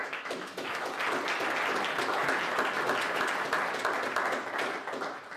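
Audience applauding, starting suddenly and dying away near the end.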